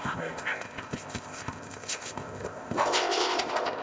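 Basketball bouncing on an outdoor hard court as a player dribbles, with people's voices in the background. About three seconds in comes a louder, harsher sound lasting about a second, as the dunk attempt is made.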